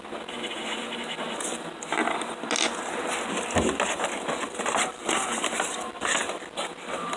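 Thin paper being handled and unfolded, rustling and crinkling, with a sharp tap just before two and a half seconds in and a few smaller knocks later.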